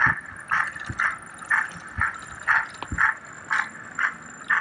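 Garden-railway model train running along the outdoor track, with a regular rattling click about twice a second.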